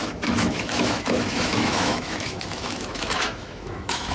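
Aluminium foil crinkling and rustling as a foil tray is lifted and slid off a barbecue grate with a wooden spatula, in a run of crackles and scrapes with a second burst near the end.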